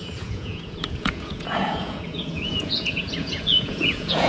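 Several songbirds chirping in a dawn chorus, with many short rising and falling calls. A single sharp click about a second in, and brief rustling near the end.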